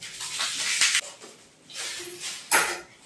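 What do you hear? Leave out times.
Plastic wrapping crinkling and rustling in irregular handfuls as a small packed item is unwrapped.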